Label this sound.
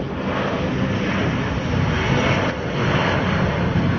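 jet aircraft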